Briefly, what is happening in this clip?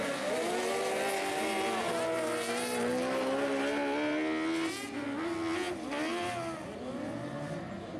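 Several motorcycle-engined cross karts racing together, their overlapping engine notes rising and falling as they rev up and back off.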